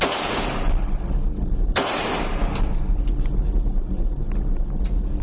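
Two shots from an HK Mark 23 .45 ACP pistol, about a second and a half apart, each echoing off the concrete of an indoor range, over a steady low rumble.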